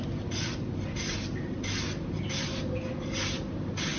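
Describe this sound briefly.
A two-bladed peeler shaving thin slices off a peeled daikon radish, with a rasping swish on each stroke.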